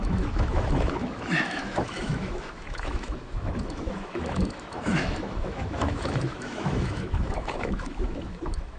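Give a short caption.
Wind buffeting the microphone over water washing against a small boat's hull.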